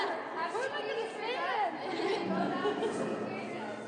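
A group of people chattering and calling out at once in a large hall, with a high voice swooping up and down about one and a half seconds in.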